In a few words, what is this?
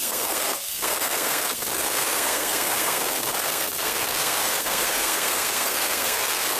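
electric drill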